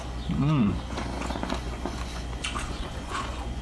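A man chewing a tostada with soft, scattered mouth clicks and smacks, and a short closed-mouth hum of enjoyment, 'mmm', rising then falling in pitch about half a second in.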